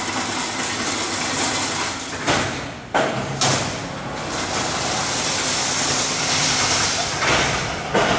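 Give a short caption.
Fully automatic servo-driven chain link fence-weaving machine running: a steady mechanical whir.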